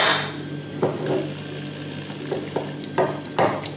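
Metal spoon clinking against glass while stirring icing sugar and milk into a thick glaze: a sharp clink just after the start, then scattered knocks against the glass bowl, closer together near the end. A low steady hum runs underneath.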